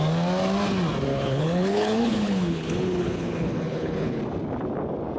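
Motorcycle engine revving up and down twice as the rider holds a wheelie, then running at a steadier pitch and fading out as the bike moves away.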